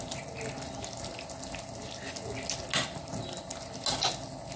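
A pot of fish stew bubbling faintly on the stove with the heat just switched off, a soft steady simmer with a few sharp clicks about three and four seconds in.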